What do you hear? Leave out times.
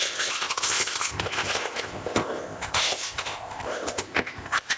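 Plastic packaging crinkling and rustling by hand, with many light clicks and taps as flat plastic packets are handled and slotted into a clear plastic organizer box.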